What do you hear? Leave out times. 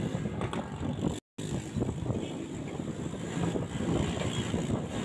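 Motorcycle engine running with heavy wind and road noise, heard from on board while riding.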